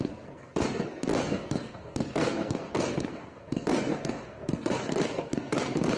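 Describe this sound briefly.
Sweet Spot 30-shot, 500-gram fireworks cake firing shot after shot.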